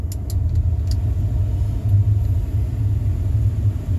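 A few quick clicks of the climate-control buttons, then the heater blower at full speed sends a low, uneven rumble of air over the microphone, above the Lincoln Navigator's engine idling after a cold start.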